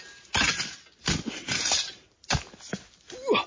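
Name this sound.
spade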